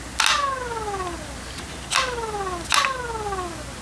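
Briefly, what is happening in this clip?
Logitech MX Anywhere 3 mouse clicking: a run of quick, light clicks from its buttons and scroll wheel.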